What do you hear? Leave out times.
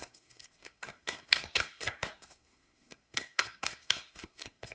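Deck of oracle cards being shuffled by hand.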